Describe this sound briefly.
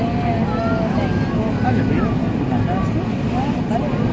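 Steady cabin noise inside an Airbus A380 on descent: a constant low rumble of engines and airflow, with indistinct passenger voices over it.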